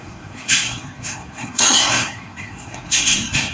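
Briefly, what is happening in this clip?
Metal spoon and fork clinking and scraping against a ceramic plate and bowl during a meal, about seven or eight short separate strokes.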